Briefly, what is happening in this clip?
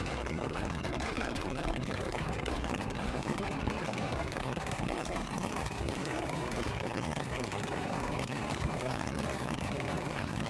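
Racing go-kart's small engine running hard at close range, heard from a camera mounted on the kart, mixed with wind rushing over the microphone. The sound is loud and steady, with no clear rises or breaks.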